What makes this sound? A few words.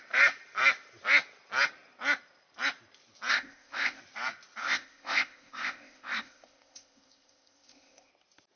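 duck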